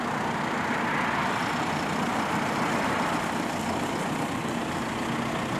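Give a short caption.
A John Deere 5085E tractor's turbocharged four-cylinder diesel running as the tractor drives along. The engine note rises and falls several times as it changes speed.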